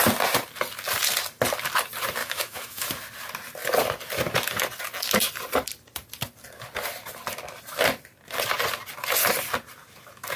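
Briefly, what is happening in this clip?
Pokémon card product packaging crinkling and tearing in irregular bursts as it is unwrapped by hand.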